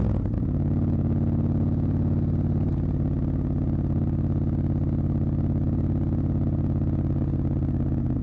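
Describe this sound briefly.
Triumph Scrambler 1200 XC's 1200 cc parallel-twin engine running under the rider at low city speed.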